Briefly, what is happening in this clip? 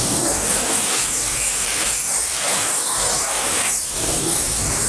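Pressure washer's high-pressure water jet spraying a truck's tarpaulin side, chassis and tyre: a steady, loud hiss with the splatter of water on the surfaces.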